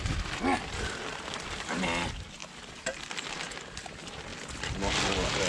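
Brief voice calls to the working terriers, with the rustle and scuffle of the dogs moving through straw muck and plastic sheeting in the quieter stretch between the calls.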